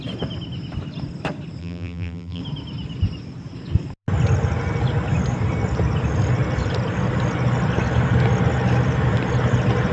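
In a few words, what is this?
insects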